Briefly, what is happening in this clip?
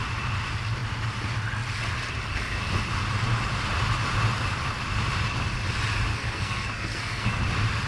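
Steady wind buffeting the microphone over a constant rush of water and spray along the hull of a Laser 2 sailing dinghy planing at speed.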